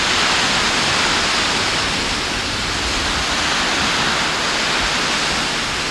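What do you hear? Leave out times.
Small waves breaking and washing up on a beach.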